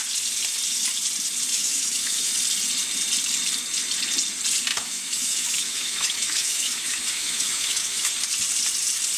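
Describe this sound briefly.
Kitchen faucet running steadily into a sink, the stream splashing over crab pieces as they are rinsed by hand, with occasional brief clicks from the shell being handled.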